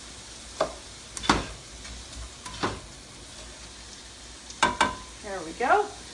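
Mushrooms, tomatoes, onion and garlic sizzling in a skillet while a plastic spatula stirs them, with several sharp knocks and scrapes of the spatula against the pan.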